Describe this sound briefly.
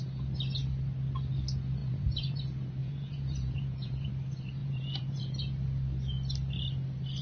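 Birds chirping and calling on and off, short high chirps scattered throughout, over a steady low hum.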